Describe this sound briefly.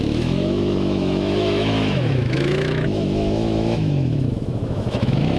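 Honda Foreman 420 quad bike's single-cylinder engine revving up and down again and again while it is drifted around a grass track, with bursts of tyres scrabbling and tearing through grass and dirt.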